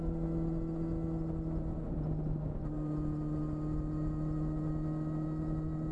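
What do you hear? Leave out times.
BMW S1000RR's inline-four engine with an Akrapovic exhaust, heard from the rider's seat with wind rush.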